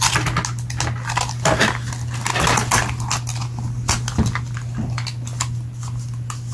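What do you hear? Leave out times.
Handling of a plastic dinosaur toy and its cardboard packaging: irregular rustling, crinkling and small clicks of plastic parts.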